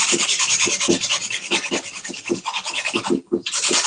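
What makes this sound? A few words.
pencil sharpening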